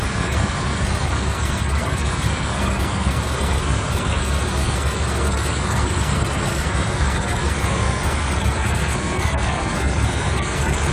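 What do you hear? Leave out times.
Steady rumble and rush of an airliner's interior in cruise flight: airflow and engine noise at a constant level, with no change in pitch.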